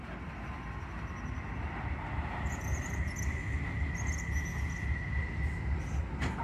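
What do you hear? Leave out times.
Loaded freight tank wagons rolling slowly past in a rail yard, their steel wheels rumbling on the track.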